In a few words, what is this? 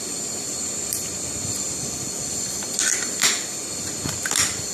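scissors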